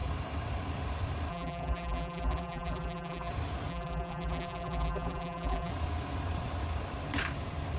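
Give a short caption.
Steady low hum of a running fan, with two short clinks of kitchenware.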